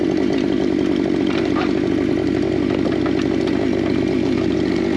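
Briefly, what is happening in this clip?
Chainsaws cutting firewood logs, the engines running steadily at high speed without a break.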